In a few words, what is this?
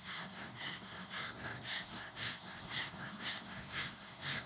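breathing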